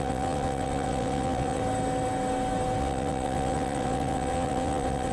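A steady hum of a few fixed tones over an even hiss, with no rise or fall; no revving rally-car engine is heard.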